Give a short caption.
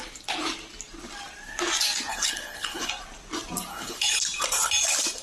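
Steel spoons clinking and scraping against steel plates and a steel bowl in many irregular taps as puris are filled, mixed with the crunch and chewing of puri shells being eaten quickly.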